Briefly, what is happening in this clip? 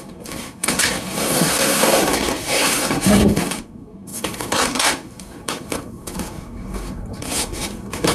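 Polystyrene foam packing and cardboard rubbing and scraping as an appliance is unpacked by hand.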